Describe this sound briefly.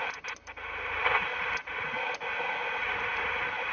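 President Lincoln II+ CB transceiver's receiver hissing on single sideband as it is stepped through 27 MHz channels, with static and faint, garbled sideband voices.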